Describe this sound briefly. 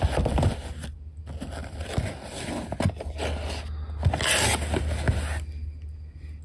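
Crumpled packing paper rustling and cardboard carton flaps scraping as small lighter boxes are lifted out of a shipping box, with a few light knocks.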